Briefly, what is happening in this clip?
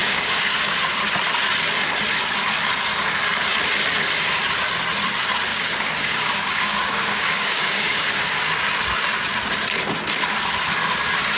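Battery-powered ride-on toy jeep driving in circles on asphalt: a steady grinding rumble of hard plastic wheels on the pavement, with a faint electric motor whine and occasional clicks and knocks.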